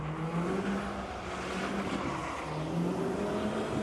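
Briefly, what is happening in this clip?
Opel Astra 2.0 turbo four-cylinder engine revving hard as the car slides and spins its tyres on snow.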